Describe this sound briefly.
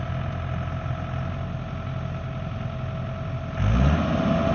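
Yanmar AW70GV combine harvester's diesel engine running steadily at a low speed.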